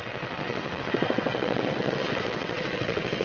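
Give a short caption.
RAF CH-47 Chinook tandem-rotor helicopter flying past, its two rotors beating rapidly over a high turbine whine.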